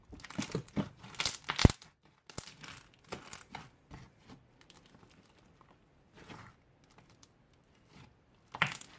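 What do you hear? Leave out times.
Bead-filled crunchy slime being kneaded, pressed and stretched by hand, crackling and clicking in irregular bursts, with a couple of quiet pauses between handlings.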